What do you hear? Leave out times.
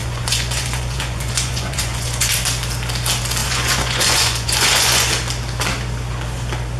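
A plastic bag crinkles and crackles in irregular bursts as a camera battery is unwrapped by hand, over a low steady hum.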